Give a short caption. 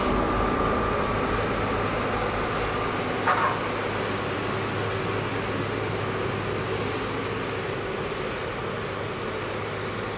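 XGMA double drum asphalt roller's diesel engine running steadily with a low drone.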